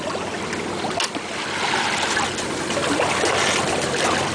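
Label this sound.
water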